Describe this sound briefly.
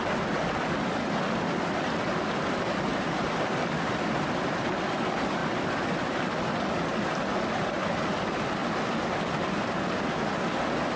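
River water pouring over a low weir into churning whitewater, making a steady, even rushing noise with little deep rumble.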